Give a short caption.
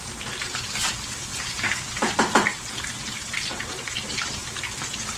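Chicken pieces frying in hot oil in a wok: a steady sizzle with frequent sharp crackles and pops at irregular moments.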